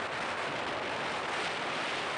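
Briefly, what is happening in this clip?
Steady rush of wind on a phone microphone held by a passenger on a moving motorcycle, with road and engine noise underneath.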